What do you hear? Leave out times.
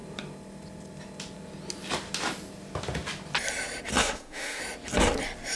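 Chef's knife chopping sun-dried tomatoes on a wooden cutting board.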